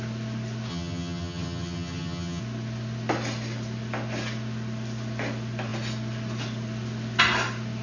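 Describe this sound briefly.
Metal kitchen utensils knocking and tapping against a frying pan: a few single clicks.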